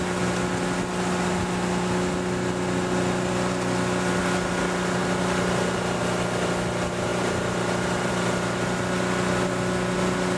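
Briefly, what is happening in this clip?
Tow boat's engine running at a steady speed, heard from on board, with a steady rush of water from the wake.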